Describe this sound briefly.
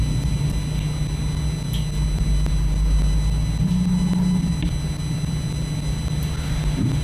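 Grapes dropped into a glass blender jar and the jar handled on the table, giving a few light knocks and clatters.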